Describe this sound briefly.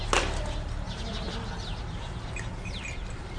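Birds chirping over a low rumble.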